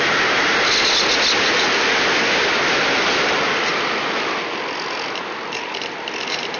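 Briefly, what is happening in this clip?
Steady rushing of air and the electric motor of a Multiplex EasyStar RC plane as heard by its onboard camera's audio, with short bursts of crackle.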